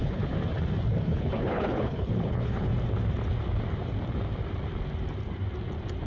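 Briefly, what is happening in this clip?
Wind buffeting a helmet-mounted phone's microphone in a steady low rumble while walking along a marina's floating dock.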